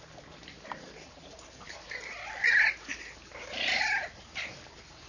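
Puppies crying out in play: a short, sharp, high cry about two and a half seconds in, then a longer cry about a second later.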